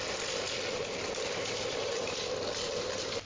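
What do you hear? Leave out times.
Manual push reel mower being pushed over grass, its spinning reel blades whirring and clattering against the bed knife.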